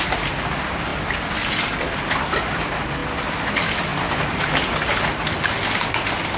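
Water poured from a plastic dipper and running from a hose, splattering steadily onto a wet puppy and a tiled floor drain as the puppy is rinsed, with scattered drips and splashes.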